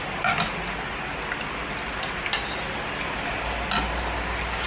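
A few light, irregular clinks of a ladle and spoons against bowls and a pan as soup is served out and eaten, the sharpest about half a second in.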